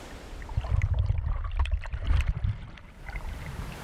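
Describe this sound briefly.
Ocean surf washing on a beach, a steady hiss.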